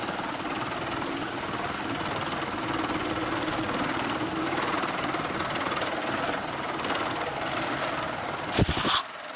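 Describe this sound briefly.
Wood lathe running while a long hand-held hollowing tool cuts inside the bored end of a spinning wooden vessel. The cutting noise starts suddenly and stays steady.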